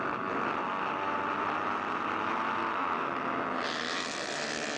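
A pack of four-stroke pit bike engines revving together at the start line, then going to full throttle as the bikes launch about four seconds in, where the sound turns suddenly harsher and brighter.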